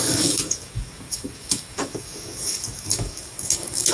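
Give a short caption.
Scalpel blade drawn along a steel rule through balsa sheet, stripping off a thin strip in several light passes: faint scratchy cutting strokes with a few sharp ticks.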